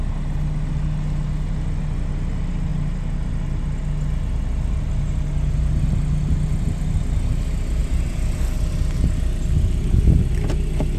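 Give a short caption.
Car running steadily with a low hum.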